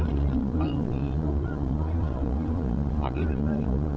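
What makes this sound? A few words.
car interior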